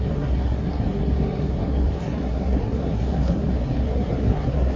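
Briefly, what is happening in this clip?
Steady low rumble of a sleeper bus on the move, heard from inside the passenger cabin: engine and road noise without a break.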